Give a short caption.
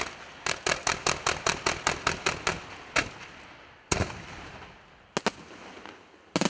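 Aerial fireworks display.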